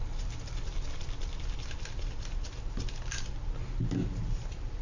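Light, irregular clicking and ticking of a mini screwdriver working a small screw out of a Penn Fierce III spinning reel, with the metal parts of the reel being handled. A single dull knock about four seconds in.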